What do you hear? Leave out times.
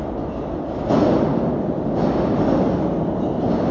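An R160A-1 subway train on the J line entering the station.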